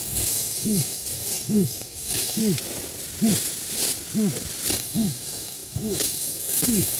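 Rice sheaves being threshed by hand: sharp thwacks, five at uneven gaps of about a second, over the rustle of dry straw. A low note that rises and falls repeats about once a second underneath.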